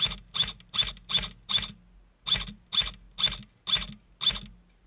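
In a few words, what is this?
airsoft gun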